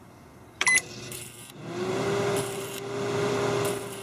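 A short beep about a second in, then a Panasonic inverter microwave oven starts running: a steady hum with a buzz. Its high-voltage inverter board is shorting and arcing.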